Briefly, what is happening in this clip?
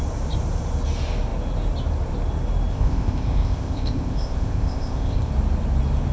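Outdoor background: a steady low rumble with scattered faint, short, high bird chirps.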